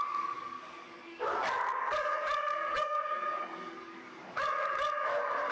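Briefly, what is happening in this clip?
Dogs in rough play, giving short sharp barks and yips at intervals.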